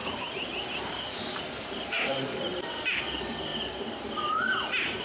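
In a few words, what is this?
insects and birds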